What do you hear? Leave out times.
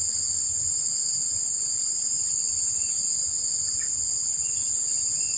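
Steady, high-pitched chorus of insects such as crickets, unbroken throughout.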